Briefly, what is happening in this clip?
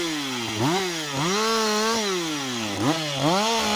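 Husqvarna 560 XP two-stroke chainsaw cutting through a fallen tree trunk.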